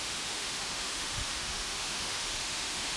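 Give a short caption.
Large waterfall plunging into its pool: a steady, unbroken rush of water noise.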